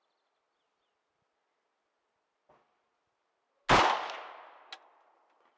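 A single close rifle shot from a scoped 5.56 NATO rifle, about three and a half seconds in, its report echoing and dying away over about a second and a half. A sharp metallic tick follows about a second after the shot.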